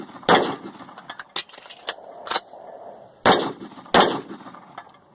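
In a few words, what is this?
pistol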